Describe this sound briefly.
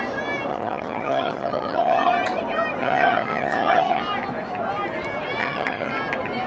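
Overlapping women's voices calling out and chattering across an open playing field. Short shouted calls come and go throughout, as touch football players talk to each other during play.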